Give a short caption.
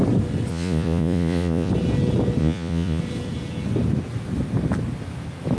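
Wind buffeting the microphone over city street noise, with a faint steady hum that comes and goes.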